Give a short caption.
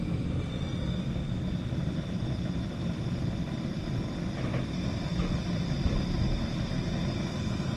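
Hand-held gas blowtorch burning steadily, its flame held on a copper pipe joint to heat it for soldering.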